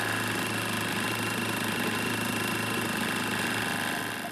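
Battery-powered electric oil transfer pump running steadily with a constant motor hum and whine, pumping EP90 gear oil through a tube into a 1-litre bottle. It cuts off suddenly near the end.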